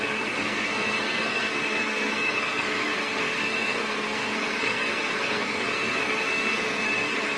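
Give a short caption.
Countertop blender running steadily at full speed with a high, even whine, churning torn paper scraps and water into papermaking pulp.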